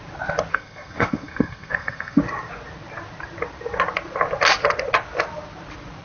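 Scattered light metallic clicks and clinks of Honda TMX motorcycle transmission gears and shafts being handled and knocked together, the loudest about four and a half seconds in.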